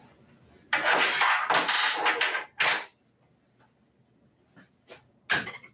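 Loud rasping and rubbing of parts being worked on an upturned wheelchair's frame, lasting under two seconds, then a shorter scrape, and a brief one near the end.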